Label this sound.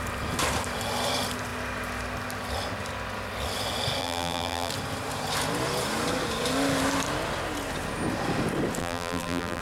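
rock crawler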